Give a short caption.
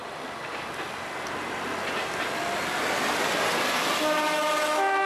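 Billard A150D diesel railcar approaching, its running noise growing louder.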